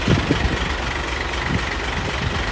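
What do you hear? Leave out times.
Hino 500 dump truck's diesel engine idling with a steady low hum.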